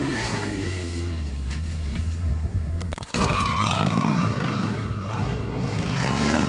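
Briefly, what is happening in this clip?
Motorcycle engine revving up and down several times.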